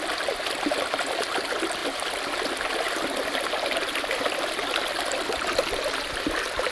成功里, 埔里鎮, Nantou County - Stream sound
Walking along the river
Nantou County, Taiwan, 20 April